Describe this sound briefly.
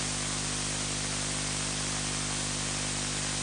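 Steady static hiss with a low, even electrical hum underneath, unchanging throughout.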